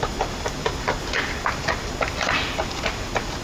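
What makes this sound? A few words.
nestling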